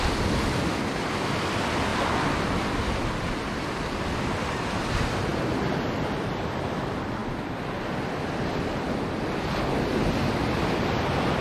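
Surf breaking and washing around the legs of someone wading, a steady rush that swells and eases with each wave, with wind buffeting the microphone.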